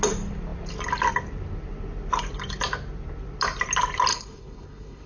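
Distilled water poured in small trickles from a plastic beaker into a glass beaker of liquid, dripping and splashing in about four short spurts while the beaker is topped up to 100 ml.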